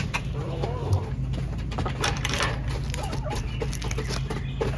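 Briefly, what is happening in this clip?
Chickens clucking.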